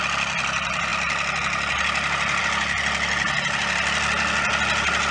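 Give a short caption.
Diesel engine of an International Harvester TD-18 crawler tractor running steadily under load as it pulls freight sleighs over snow.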